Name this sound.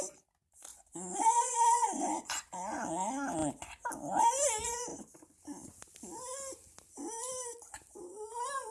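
dog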